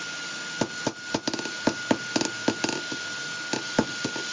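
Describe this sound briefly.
Hand hammer forging hot lawnmower-blade steel on an anvil.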